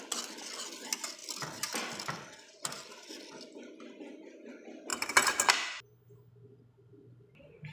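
Wire whisk stirring thick béchamel sauce in a pot, its wires clicking and scraping against the pot, ending in a louder burst of clatter about five seconds in.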